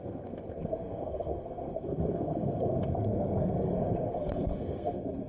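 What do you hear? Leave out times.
Water sloshing and gurgling, muffled.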